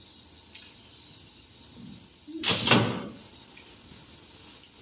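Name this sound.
wire stripper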